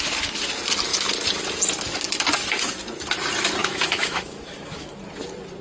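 Bundle of dry straw rustling and crackling as it is carried past: a dense run of crisp crackles that dies down about four seconds in.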